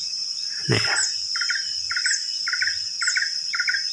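Steady high insect drone, with a bird repeating a short chirp about twice a second from about one and a half seconds in, and a brief low sound about a second in.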